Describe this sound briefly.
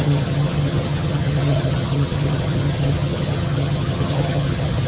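Steady outdoor background noise: a constant low hum under a continuous high-pitched drone, with no distinct calls or knocks.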